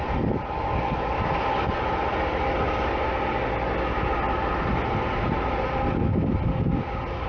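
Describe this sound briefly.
Loram rail grinding train grinding the rails as it passes and moves away: a loud, steady grinding noise with steady whining tones in it, and a few low rumbles.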